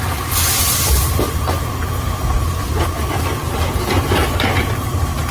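Salted water at a rolling boil in a steel pot, a steady low bubbling rumble, with a short fizzing hiss about half a second in as a handful of salt lands in it. Later come a few light taps and clicks as a cardboard pasta box is handled.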